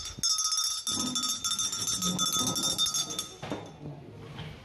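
Electric school bell ringing for about three seconds, a fast metallic rattle over a steady high ring that starts just after the opening and cuts off suddenly. It is the bell for the end of the lesson.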